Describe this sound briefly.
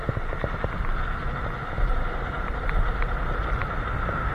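Electric scooter ridden fast downhill: wind rushing over the microphone and tyre noise, with a steady high whine from the hub motors.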